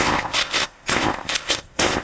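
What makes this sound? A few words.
shotgun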